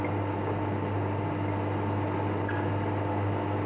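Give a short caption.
Steady electrical hum with several held tones from a benchtop DSP induction melting furnace, still powered and heating while the molten copper is stirred.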